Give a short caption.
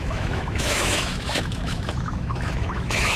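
Small brook trickling over rocks as a steady rush.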